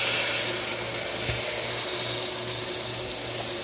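Chicken broth pouring from a pitcher into a hot multi-cooker pot onto sautéed vegetables, a steady splashing pour that is loudest in the first second and then settles.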